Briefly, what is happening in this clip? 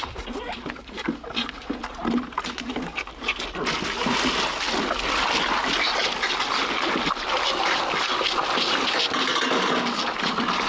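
Milk being poured from a plastic bucket into a calf feeding trough.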